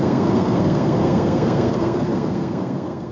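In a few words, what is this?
airplane cabin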